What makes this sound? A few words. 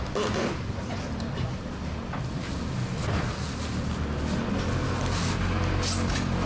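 engine idling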